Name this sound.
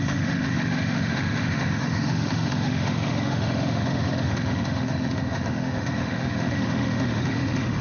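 motorcycle engine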